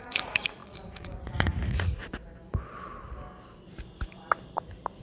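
Metal spoon spreading butter over a stack of pancakes: light clicks and soft scrapes of the spoon on the pancake and plate, with a dull bump about one and a half seconds in.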